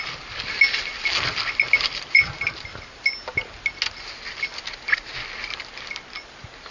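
Dry sunflower stalks and leaves rustling as someone moves through them, with short, high clinks repeating every fraction of a second and a few sharper clicks.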